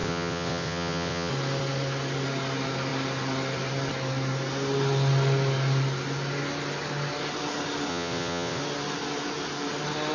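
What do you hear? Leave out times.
A few sharp clicks and taps of handling.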